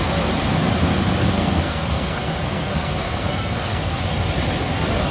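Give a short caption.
High-pressure washer spraying water onto a car: a steady loud hiss with a low hum underneath.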